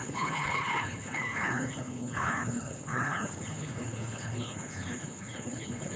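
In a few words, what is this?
rooster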